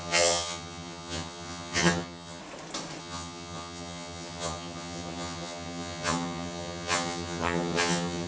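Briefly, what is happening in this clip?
Dishes and metal utensils clattering: scattered clinks and knocks.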